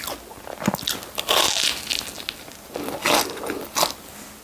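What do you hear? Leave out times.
Crunching and chewing of a deep-fried corn dog coated in potato cubes, picked up close by a clip-on microphone.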